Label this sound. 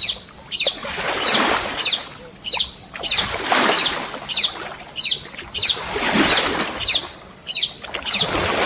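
water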